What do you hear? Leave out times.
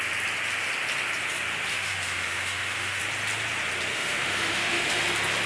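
Steady hiss of heavy rain and rushing floodwater from a river overflowing its banks.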